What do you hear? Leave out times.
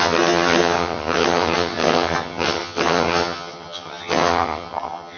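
Aerial fireworks bursting in a rapid barrage of bangs and crackles, thinning out later on.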